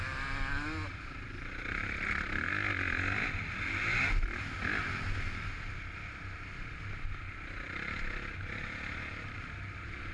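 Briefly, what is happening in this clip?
Honda CRF450 motocross bike's single-cylinder four-stroke engine running hard around a dirt track.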